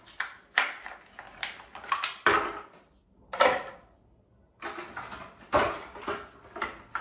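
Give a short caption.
Irregular clicks, taps and rustles of small plastic items and packaging being handled and put away, some sharper knocks among them.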